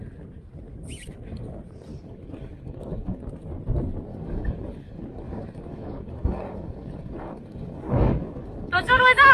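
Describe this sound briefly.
A pony galloping over turf, heard from the rider's camera with wind on the microphone.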